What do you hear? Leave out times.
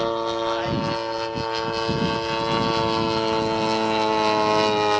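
Engine and propeller of a one-third-scale Waco YMF-5 radio-controlled biplane droning steadily as it flies aerobatics.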